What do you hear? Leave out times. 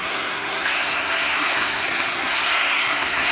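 Jet-powered hoverboard's turbine engines running at full thrust in flight, a loud continuous jet roar.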